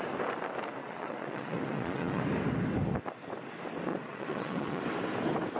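Double-stack intermodal container freight train rolling past, its steel wheels and cars rattling steadily along the rail.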